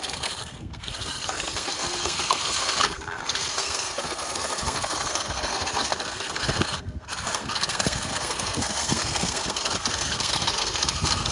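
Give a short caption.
Electric motor and gearbox of a toy 4WD RC rock crawler whining as it climbs a rocky slope, its tyres crunching over loose gravel.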